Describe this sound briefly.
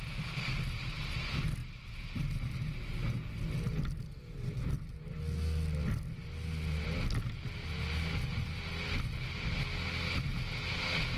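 Racing powerboat's engine running hard at speed, recorded on board.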